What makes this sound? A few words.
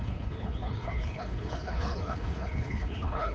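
goose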